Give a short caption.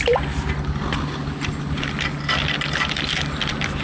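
Spinning reel being cranked as a hooked bluegill is reeled up out of the water, with some splashing.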